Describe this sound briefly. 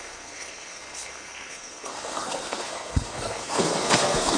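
Insects droning with a steady high tone over quiet outdoor ambience.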